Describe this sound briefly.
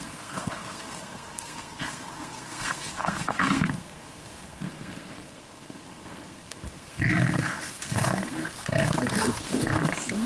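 Two African buffalo bulls fighting, with deep animal calls.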